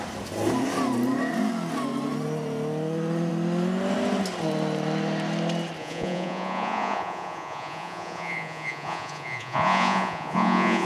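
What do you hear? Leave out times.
Rally cars driving flat out on a gravel stage one after another, engines revving up and dropping back through gear changes, each pitch rising and falling.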